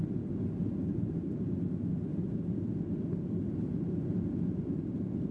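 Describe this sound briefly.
Steady low cabin noise of a Boeing 737-800 in climb after takeoff: its CFM56-7B turbofan engines and the airflow past the fuselage, heard from a rear seat behind the wing, unchanging throughout.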